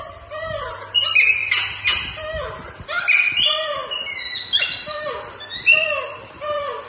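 Several baby macaques calling, a run of short coos that rise and fall in pitch and overlap one another, with some shriller squeaks among them. These are infants' calls for their mother while they wait for food.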